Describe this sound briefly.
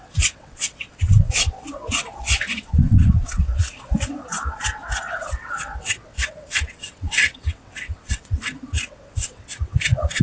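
Machete blade scraping the charred skin off a fire-roasted climbing perch.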